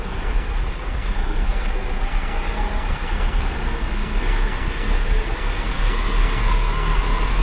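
Go-kart running at speed, heard from an onboard camera: a loud, steady deep rumble under heavy noise, with a faint whine that climbs a little in the second half.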